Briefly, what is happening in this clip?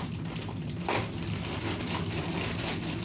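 Plastic courier mailer bag crinkling and rustling as it is twisted and pulled open by hand.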